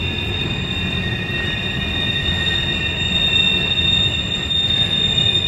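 Freight train of trailer flat cars rolling past on a sharp curve, its steel wheels squealing in several steady high tones over a continuous low rumble. The squeal is flange squeal from the wheels grinding against the rail through the tight curve.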